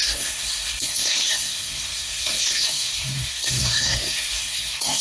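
Flat spatula scraping and stirring potato, cauliflower and tomato pieces around a kadhai, over a steady sizzle of the vegetables frying in oil. The scrapes come irregularly, roughly one a second.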